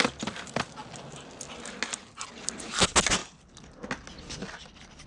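Skateboard rolling on a concrete driveway: a steady wheel rumble broken by sharp clacks of the board, the loudest a heavy clatter a little past the middle.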